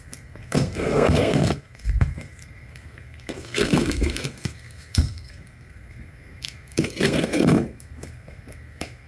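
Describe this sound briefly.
Cardboard-and-plastic packaging being opened: scattered scraping and tearing as a utility knife slits the packing tape and the box is opened.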